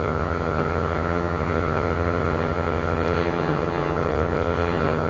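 ATV engine running steadily under way, heard from on board together with tyre and wind noise.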